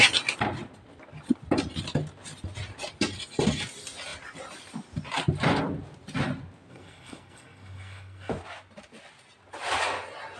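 Cardboard box flaps being pulled open and cardboard rustling and scraping as a ceramic toilet is lifted out of its packing, with scattered knocks. It goes quiet for a few seconds, then more cardboard rustling near the end.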